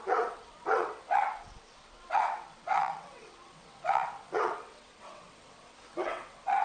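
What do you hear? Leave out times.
A dog barking over and over in short barks, often in quick pairs.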